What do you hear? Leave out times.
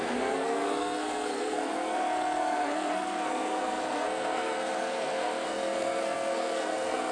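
Yamaha YZR-M1 MotoGP bike's inline-four engine revving.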